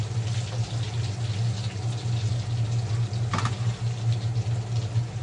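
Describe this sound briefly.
Breaded chicken cordon bleu frying in hot oil in a pan, sizzling steadily over a steady low hum.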